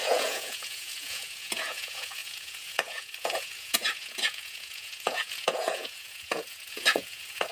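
A spatula stirring and scraping fried brown chickpeas and potato around a non-stick frying pan, knocking against the pan at irregular intervals over a steady sizzle.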